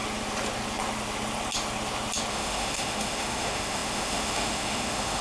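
Potato chips deep-frying in oil with a faint steady sizzle, while metal tongs click against the wire fry basket several times, the two sharpest clicks about one and a half seconds in and half a second apart.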